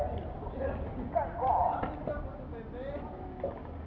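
People talking, a few short stretches of voices, with one sharp knock about one and a half seconds in, over a steady low hum.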